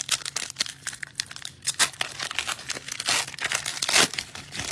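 Foil wrapper of a trading-card pack being torn open and crinkled by hand: a dense, irregular run of crackling and tearing.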